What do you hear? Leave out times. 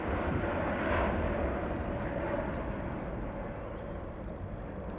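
Boeing 787-9 Dreamliner's twin turbofan engines at takeoff thrust.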